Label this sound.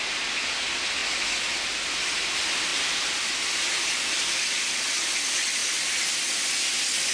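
steam train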